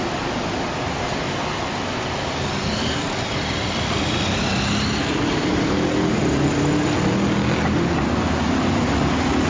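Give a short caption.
Diesel engine of a Mercedes-Benz Arocs concrete mixer truck pulling away in slow, dense city traffic.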